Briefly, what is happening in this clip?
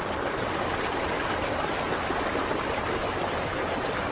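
Steady rush of running water, an even splashing flow without pauses or changes.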